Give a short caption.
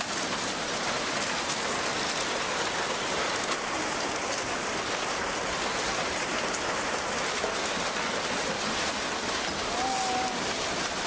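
Steady, dense rushing noise of water, like heavy rain, with no breaks or rhythm.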